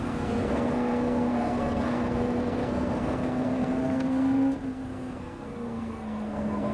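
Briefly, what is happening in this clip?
Race car engine heard from inside the cabin at racing speed, its note rising under acceleration and falling at each gear change and lift for corners, over and over.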